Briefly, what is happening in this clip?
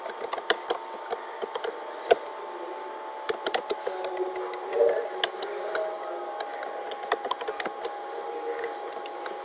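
Computer keyboard keys clicking in irregular runs of typing, over a faint steady hum.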